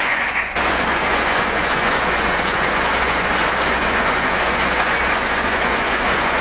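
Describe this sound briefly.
Lionel O-gauge model trains running on FasTrack: a steady rolling noise of wheels and motors on the plastic track.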